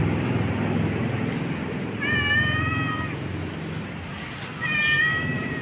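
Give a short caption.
Street cat meowing repeatedly as it follows.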